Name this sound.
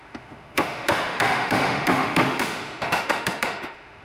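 air chisel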